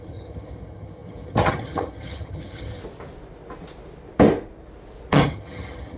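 Three sharp knocks on a particleboard furniture panel, about a second apart, after a couple of light taps about one and a half seconds in: a hand tool striking the cabinet as the panel is worked into place.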